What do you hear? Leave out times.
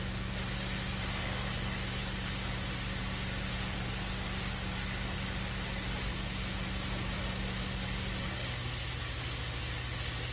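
Automatic odd-form component insertion machine running: a steady mechanical hum under a dense hiss.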